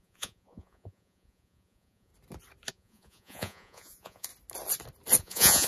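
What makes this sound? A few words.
paper stickers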